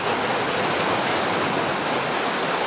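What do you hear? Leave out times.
Sea waves washing.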